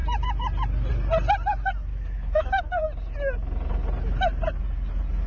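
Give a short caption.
Cummins 4BT four-cylinder diesel engine running with a steady low drone. Over it come several short bursts of rapid, rising-and-falling high calls, each a quick run of five or so notes.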